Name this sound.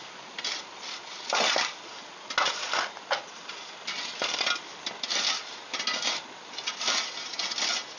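shovel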